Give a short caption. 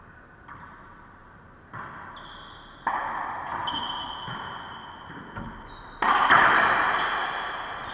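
Racquetball rally: a hollow rubber ball struck by racquets and smacking off the court walls and floor. Each hit rings with a high ping and a long echo in the enclosed court. The hits start faint and come irregularly.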